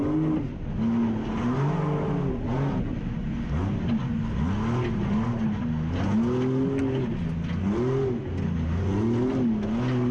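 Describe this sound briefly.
Ultra4 race Jeep Cherokee XJ's engine, heard from inside the cab, revving up and falling back again and again as the throttle is worked over rough trail. Occasional short knocks are mixed in.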